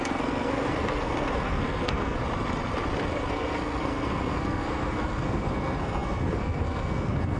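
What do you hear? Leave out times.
Off-road motorcycle engine running under way on a dirt trail, its note rising and falling with the throttle, with wind rush in the low end.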